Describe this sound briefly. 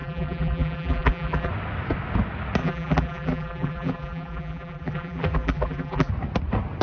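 Large fireworks display: many aerial shells bursting in quick, overlapping succession, with a haze of crackle between the bangs.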